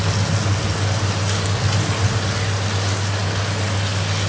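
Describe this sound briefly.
Chicken and spice paste sizzling steadily in hot oil in a nonstick wok while being stirred, the bhuna frying stage of a curry, over a steady low hum.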